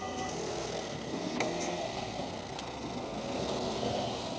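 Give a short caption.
Busy city street noise as a crowd of cyclists crosses: a steady traffic hum with bicycles passing, scattered voices and a few short clicks.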